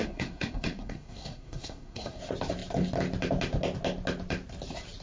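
Cutlery and plastic bowls being handled on a kitchen table: a run of quick, light clicks and knocks.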